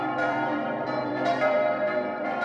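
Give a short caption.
Full peal of a church's swinging bells, most of them cast by Johann Hahn of Landshut, the largest tuned to A-flat, all ringing together.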